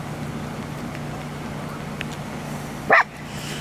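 One short, loud animal call rising in pitch, about three seconds in, over a steady low hum.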